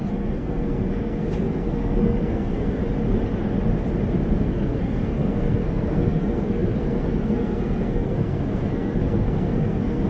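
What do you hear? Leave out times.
Steady airliner cabin noise aboard a Boeing 787-9: an even rushing drone of airflow and engines.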